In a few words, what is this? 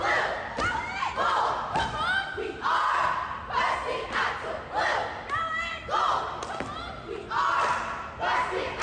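cheer squad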